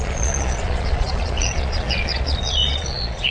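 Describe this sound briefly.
Outdoor nature ambience: several birds chirping and calling in quick, scattered notes over a steady low rumble of background noise.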